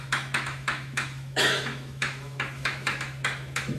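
Chalk tapping and scratching on a chalkboard while words are written: a quick run of sharp taps, about four a second, with one longer, louder stroke about one and a half seconds in.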